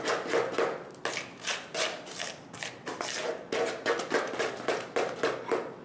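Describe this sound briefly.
A spoon beating thick cake batter by hand in a plastic mixing bowl.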